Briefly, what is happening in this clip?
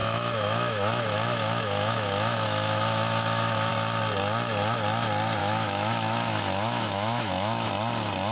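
Petrol chainsaw's two-stroke engine running.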